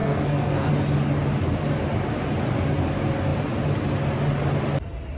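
Steady drone of a moving motor vehicle: a low engine hum over road noise, with a faint tick about once a second. It drops off to a quieter hiss about four and a half seconds in.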